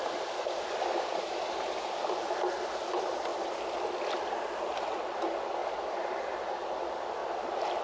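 Steady bubbling and trickling of water in a koi pond, with a couple of brief sharp sounds about two and a half seconds in.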